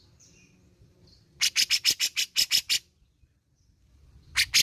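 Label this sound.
bulbul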